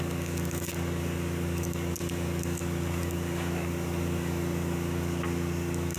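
Steady low mechanical hum, like a motor running, that starts suddenly and holds an even pitch throughout, with scattered sharp clicks over it.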